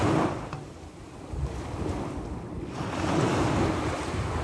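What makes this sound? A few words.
sea waves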